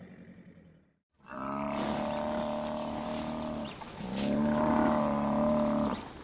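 Cape buffalo bellowing: two long, drawn-out, steady calls of about two seconds each with a short break between. Before them a fading, noisy sound cuts to a moment of silence.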